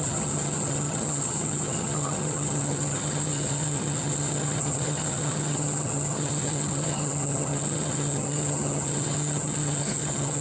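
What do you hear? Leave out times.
A steady, high-pitched, unbroken chorus of night insects trilling in the trees.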